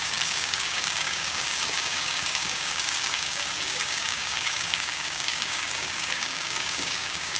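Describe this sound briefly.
Chicken and potato curry sizzling steadily in a metal pot over a wood fire, a constant hiss with small crackles running through it.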